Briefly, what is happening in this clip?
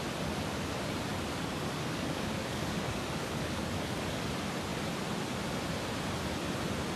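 Waterfall pouring over a curved weir into a pool below: a steady, loud rush of falling water.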